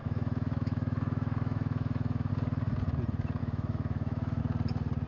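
Small motorcycle engine running steadily under way, with an even, fast firing pulse and a few sharp clicks.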